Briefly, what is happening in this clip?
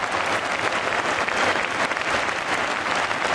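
Large stadium crowd applauding steadily, the dense clapping of many hands.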